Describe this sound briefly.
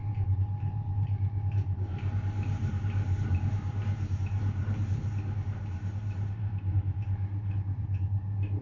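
1968 Scharpf Elektronica 2920 washing machine running its wash cycle: a steady motor hum with a regular light rattle, which comes from the magnetic clutch with its counterweight freewheel.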